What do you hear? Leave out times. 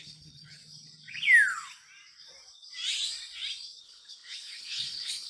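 Outdoor birdsong: small birds chirping in quick falling notes over a steady high insect drone.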